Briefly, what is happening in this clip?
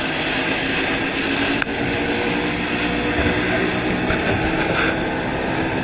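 Twin outboard motors driving a rigid inflatable boat at speed: a steady engine drone under a rush of wind and water.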